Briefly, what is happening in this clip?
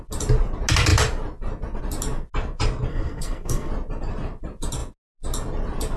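Computer mouse and keyboard clicking in an irregular run of short clicks.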